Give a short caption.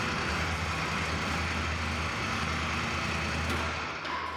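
Motorcycle engine running steadily.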